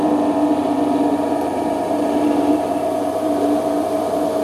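Biltema BD5512 bench drill running, its motor and spindle giving a steady hum of several constant tones. It runs normally, with no clicking.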